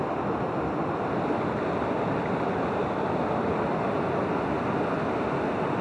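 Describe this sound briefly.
Creek water pouring over a low weir, rushing steadily with no breaks.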